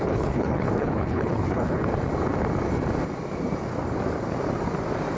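Wind buffeting the microphone on a moving motorcycle, a dense, steady low rumble with vehicle noise underneath.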